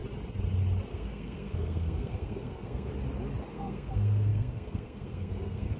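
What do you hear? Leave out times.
Low, uneven rumble of an idling vehicle engine mixed with wind on the microphone, with faint voices.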